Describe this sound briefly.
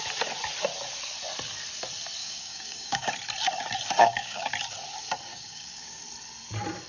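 Baking soda and vinegar fizzing and foaming as the mixture is stirred with a long-handled tool. Steady fizzing.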